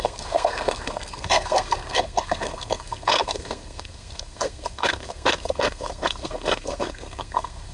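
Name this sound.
wet shoes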